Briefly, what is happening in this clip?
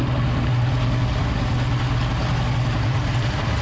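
Yamaha 200 Saltwater Series OX66 outboard, a fuel-injected two-stroke V6, running steadily with the boat under way, its low drone mixed with the rush of the wake.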